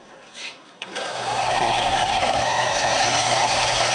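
Combination belt and disc sander switched on with a click about a second in, its motor spinning up quickly and then running steadily with a constant hum and whir.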